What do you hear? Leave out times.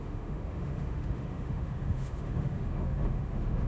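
Car driving along a gravel road, heard from inside.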